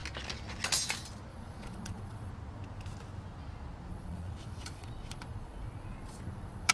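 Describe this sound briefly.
Scattered small clicks and rattles from the mechanism of a Sony OA-D34V 400K floppy drive being worked by hand with a floppy disk in it, its dried grease freshly softened with silicone spray.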